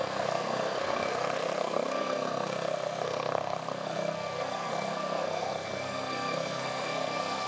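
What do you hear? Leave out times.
MD 902 Explorer air ambulance helicopter coming in to land: its engines and rotor run steadily as it hovers low, descends and touches down.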